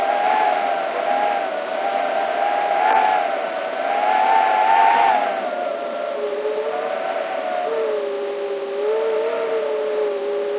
Whistling Wind in Window 3 RX
Winter wind whistling through a crack in the window. Cleaned up a few thumps in iZotope RX.